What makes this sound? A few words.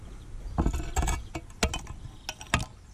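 angle grinder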